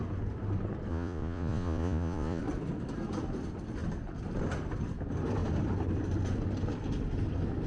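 Steady low mechanical rumble and hum, with scattered clicks and knocks that grow louder around the middle.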